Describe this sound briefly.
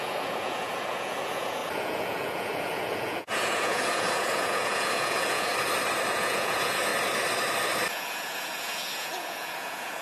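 Handheld gas torch hissing steadily as its flame melts scrap gold in a crucible. The hiss jumps abruptly louder or softer a few times.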